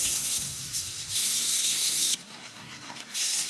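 Water running from a tap into a sink as brushes are rinsed under it. The hiss stops about two seconds in and comes back briefly near the end.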